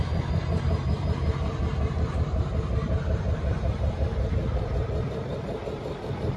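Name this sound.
diesel engine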